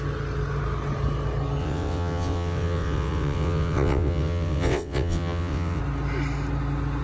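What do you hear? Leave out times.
Steel lifting chains on a skip clinking and knocking as they are handled, over a Volvo skip lorry's diesel engine idling steadily and growing louder.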